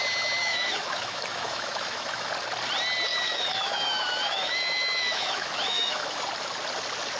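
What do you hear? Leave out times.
Pond water trickling steadily, with several short, high electric whines from a radio-controlled CAT excavator's motors as its boom, arm and turntable move, some of them rising and falling in pitch.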